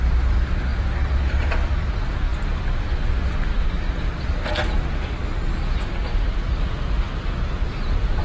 Lotus Pond, Zuoying District - Sound from water-skiing facilities
Sound from water-skiing facilities, Traffic Sound, The weather is very hot